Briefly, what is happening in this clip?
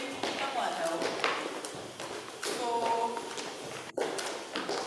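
Speech: a person talking throughout.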